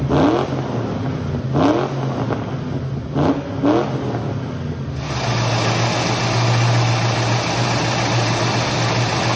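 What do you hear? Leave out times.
Ford Mustang GT's 5.0 V8, on a MagnaFlow cat-back with H-pipe and headers, idling and being blipped repeatedly, each rev rising and falling quickly, echoing in a concrete tunnel.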